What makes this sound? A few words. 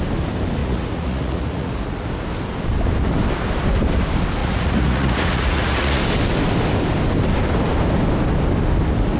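ocean waves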